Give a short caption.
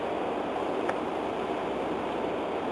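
Steady rush of flowing river water.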